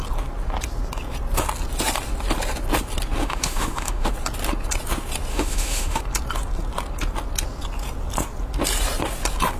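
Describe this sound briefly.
Close-miked crunching and chewing of crispy fried grasshoppers: a dense, unbroken run of small crackles and crunches.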